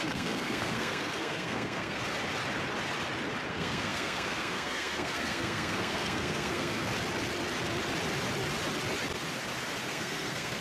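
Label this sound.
wind noise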